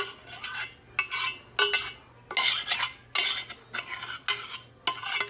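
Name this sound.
spoon and saucepan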